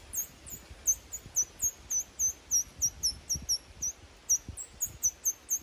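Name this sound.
animal call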